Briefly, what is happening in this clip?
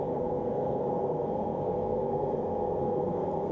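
A washing machine's electric motor, driven by a frequency converter, running the drum steadily. It makes a constant whine of two held tones over a loud, even rushing noise.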